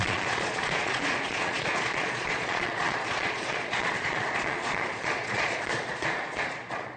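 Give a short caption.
Audience applauding.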